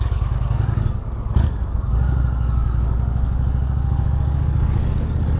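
Indian V-twin touring motorcycle engine running at low speed as the bike pulls away and rolls slowly, its exhaust pulsing steadily. There is a single short clunk a little under one and a half seconds in.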